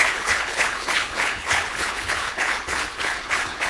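Audience applauding, tapering off slightly near the end.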